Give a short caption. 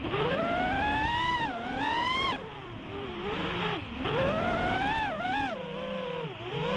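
FPV quadcopter's Emax Eco 2207 1700 kV motors spinning Gemfan Hurricane 5146 propellers, heard from the onboard camera as a whine. The pitch rises and falls with the throttle.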